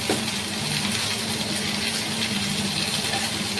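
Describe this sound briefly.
Steady low mechanical hum.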